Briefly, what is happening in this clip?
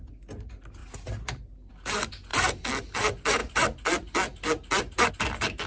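Cordless drill driving a screw into a metal ball-bearing drawer slide.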